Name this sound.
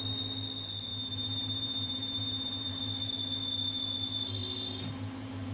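lathe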